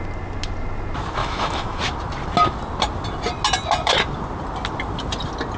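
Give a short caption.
Wood campfire crackling, with scattered clinks and knocks of a steel flask and metal cups being handled and a drink poured.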